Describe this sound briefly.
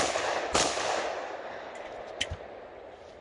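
Colt Delta Gold Cup 10mm pistol firing seven shots in two strings.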